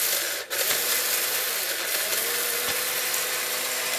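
ORPAT 1200-watt mixer grinder running at speed, its steel jar grinding dry turmeric pieces into a fine powder, with a steady grinding rush. The sound drops out for a moment just under a second in, then carries on.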